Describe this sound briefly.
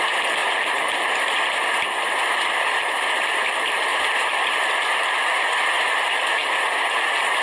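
Heavy rain shower falling on a roof.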